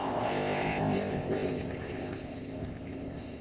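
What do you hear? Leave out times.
Messerschmitt Bf 109E-3's Daimler-Benz DB 601 V12 engine at takeoff power, its pitch falling and fading as the fighter lifts off and draws away.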